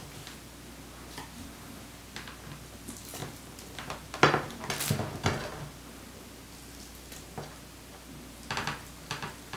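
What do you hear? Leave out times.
Irregular knife clicks and short scrapes as a still partly frozen durian is cut open and its husk pried apart by hand.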